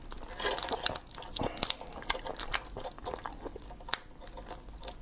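Shell of a large raw prawn crackling and snapping as it is peeled off the tail by hand, in short irregular clicks.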